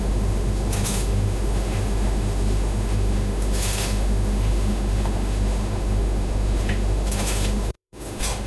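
Handfuls of soaked basmati rice dropped into a pot of hot spiced water, each landing as a short splash, four in all, over a steady low hiss.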